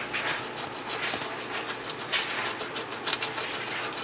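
Block of Parmesan cheese being grated on a metal box grater: repeated scraping strokes of the cheese against the grater's teeth.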